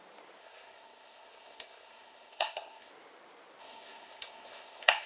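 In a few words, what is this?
dishes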